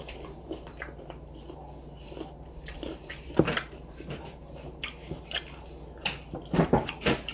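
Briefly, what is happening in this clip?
Close-up chewing of a crisp fried taco: scattered crunches and mouth clicks.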